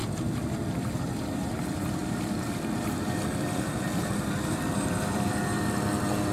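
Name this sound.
RC boat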